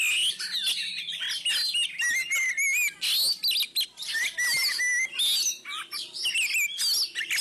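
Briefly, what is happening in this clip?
Oriental magpie-robin (kacer) singing loudly and without pause: a fast, varied stream of whistles, trills and sharp chattering notes, packed with mimicked phrases.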